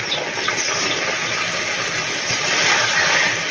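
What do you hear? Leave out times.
Potatoes, brinjal and Malabar spinach stems frying in oil in a steel kadai, a steady sizzling hiss as they are stirred.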